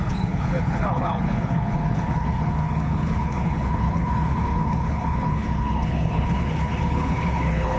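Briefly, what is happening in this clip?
Ride in an auto-rickshaw through traffic: steady engine and road rumble.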